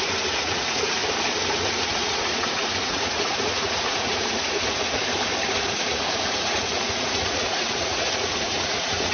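Small waterfall splashing over rock ledges in a mountain stream, a steady sound of falling water.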